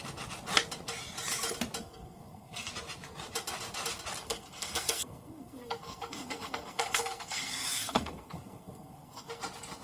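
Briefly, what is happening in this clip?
Tableware and cookware being handled.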